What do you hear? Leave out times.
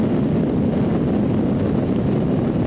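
Open-cockpit flex-wing microlight trike in cruising flight: a loud, steady drone of its engine and propeller blended with wind rushing over the microphone.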